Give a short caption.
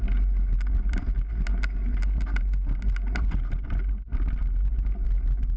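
Wind buffeting the microphone of a bike-mounted camera, with the rumble and rattle of a mountain bike rolling over a leaf-covered dirt trail.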